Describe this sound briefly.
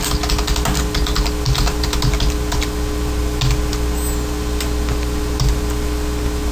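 Typing on a computer keyboard: irregular runs of quick key clicks.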